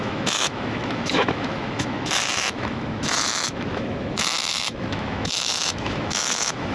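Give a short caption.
MIG welding arc crackling from a Panasonic Gunslinger welder.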